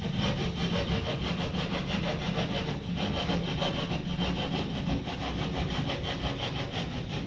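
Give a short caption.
Hand saw cutting through a gypsum board ceiling panel overhead, in steady back-and-forth strokes.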